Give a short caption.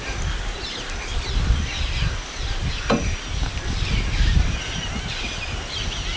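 Many small birds chirping and twittering together in a steady chorus of short calls.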